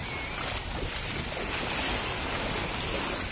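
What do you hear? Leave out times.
Small waves washing in over sand and low rocks at the water's edge: a steady rush of surf that gently swells and eases.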